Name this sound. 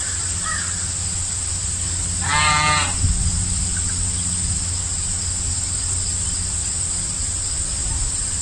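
bird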